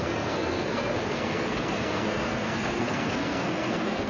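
Heavy fuel tanker trucks driving past in road traffic: a steady mix of engine and tyre noise.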